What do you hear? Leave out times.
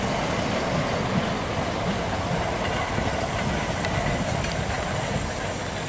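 Southeastern Class 465 Networker electric multiple units, two coupled, running past on third-rail track.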